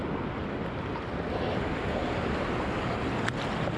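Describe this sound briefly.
Sea waves washing on a rocky shore, with wind buffeting the microphone.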